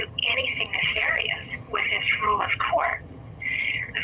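Speech heard over a telephone line, thin and narrow-sounding, with a short pause near the end.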